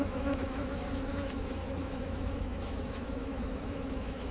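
Honey bees buzzing with a steady hum over an open hive box as a frame is lifted out.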